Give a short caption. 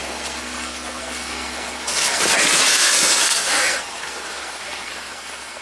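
Running water of a river over stones.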